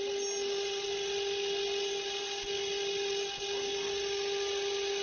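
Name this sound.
CNC router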